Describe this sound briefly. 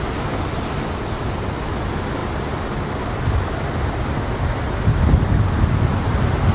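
Steady rush of churning Atlantic sea water and foaming waves.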